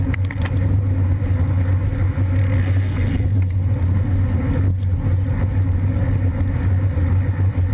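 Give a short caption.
Wind buffeting the microphone of a camera on a racing bicycle moving at about 20 mph: a loud, steady low rumble, with a few faint clicks.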